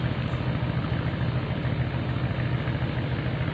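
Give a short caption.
Steady low drone of an engine running evenly, with no change in pitch or level.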